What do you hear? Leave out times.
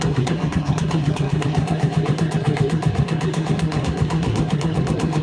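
Small fishing boat's engine running steadily at constant speed: a low hum with a fast, even beat that does not change.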